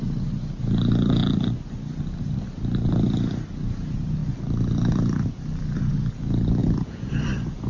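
Orange tabby domestic cat purring close up while being petted, the low purr swelling and easing in surges about once a second.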